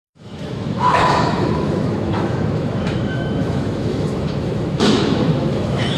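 Ambience of a large sports hall during a weightlifting competition: a background hum of voices broken by several sharp knocks and thuds.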